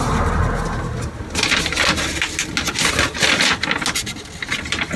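Paper and a padded envelope rustling and crinkling as papers are pulled out by hand, with a cluster of short crackles from about a second in to about four seconds in.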